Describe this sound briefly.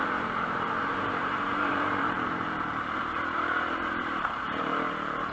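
Enduro motorcycle engine running under way, its revs rising and falling over and over as the bike is ridden off-road.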